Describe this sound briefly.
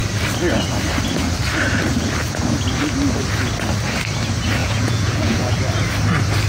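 Horses and a donkey eating corn husks held out to them over a fence: husks rustling and being chewed.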